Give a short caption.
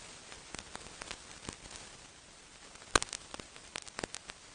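A few sharp, scattered clicks over a steady faint hiss.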